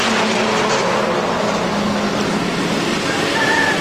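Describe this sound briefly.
Highway traffic noise: a heavy vehicle's engine running close by, a loud steady rumble with a low hum.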